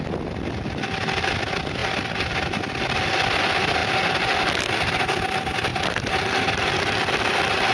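Mountainboard rolling fast down an asphalt road: a dense, steady rushing from its knobby pneumatic tyres on the pavement, with wind on the microphone and a faint steady hum running through it.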